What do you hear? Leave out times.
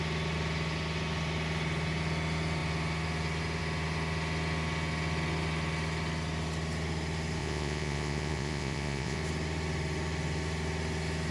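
Motorboat engine running steadily at cruising speed, with a constant low drone and no change in revs, while the hull pushes through choppy water.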